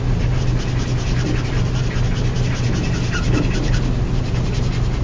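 A Copic alcohol marker's nib rubbing over card in quick, repeated small strokes, a soft scratchy swish, as ink is laid down in circles to fill an area of colour. A steady low hum runs underneath.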